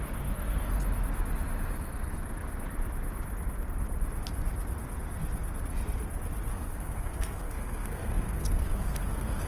Beermannstr., Alt-Treptow, Berlin - A100 construction site, night ambience
Berlin, Beermannstr., construction site for the A100 Autobahn. The two houses at the edge of the road are still there, but will be demolished soon. In near future, the motorway will go straight through this place.
(Sony PCM D50, Primo EM172)
Berlin, Germany, 2 August 2015, ~00:00